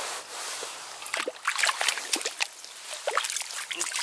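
Water sloshing and splashing in a hole drilled in lake ice as a hand and a freshly caught trout move in it, with scattered sharp clicks and scrapes.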